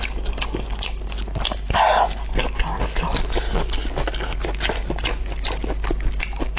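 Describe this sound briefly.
Close-miked mouth sounds of eating braised pork knuckle by hand: repeated biting, smacking and chewing of the meat and skin, full of short clicks.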